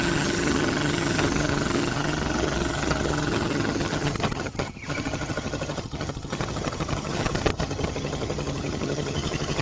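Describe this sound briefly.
Homemade go-kart running, its motor giving a rapid rattling pulse.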